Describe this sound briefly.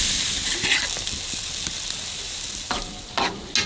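Sliced wild mushrooms and vegetables sizzling in a frying pan, with louder scrapes of stirring now and then.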